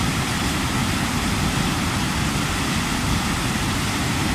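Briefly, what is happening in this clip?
Waterfall pouring into a river pool: a steady, unbroken rush of water.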